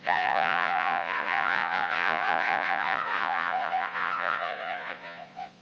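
Several children laughing and giggling together, high-pitched, dying away near the end, over a steady low hum.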